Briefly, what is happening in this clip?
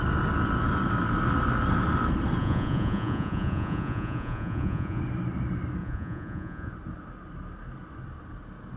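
Motorcycle riding at speed, engine running with wind rushing over the microphone.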